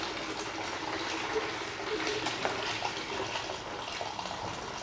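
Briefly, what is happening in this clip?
Antifreeze pouring and splashing out of a removed plastic coolant expansion tank.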